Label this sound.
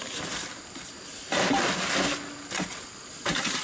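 hoe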